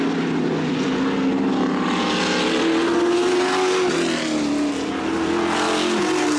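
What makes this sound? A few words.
race car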